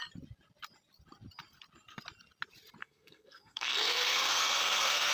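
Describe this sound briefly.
A power tool working the steel of a saw blade runs loud and steady.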